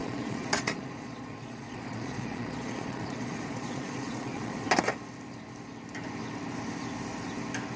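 Metal barbecue tongs clicking against chicken on a charcoal grill's grate, two short sharp clicks about a second in and about five seconds in, over a steady hiss with a low hum.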